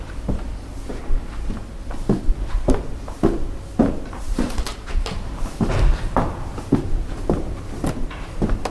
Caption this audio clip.
Sound effects > Human sounds and actions
Footsteps ascending the stairs in the library of the Faculty of Arts and Humanities at the University of Porto. Recorded with a Tascam DR-40X."
library, strair